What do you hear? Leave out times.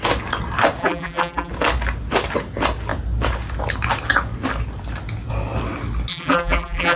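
Close-miked eating: slurping and chewing of spicy bibim naengmyeon (chewy cold noodles), with many wet mouth smacks and clicks.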